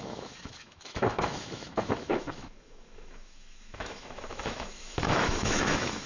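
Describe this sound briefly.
Mountain bike riding over a rocky trail covered in dry leaves: tyres crunching through leaves and over stones, with knocks and rattles from the bike, coming in several separate passes.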